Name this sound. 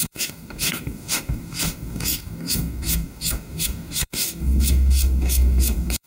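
screwdriver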